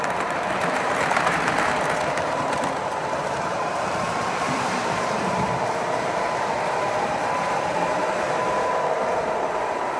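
Lionel O-gauge model trains running along three-rail track: a steady rumble of wheels on the rails with a steady whine.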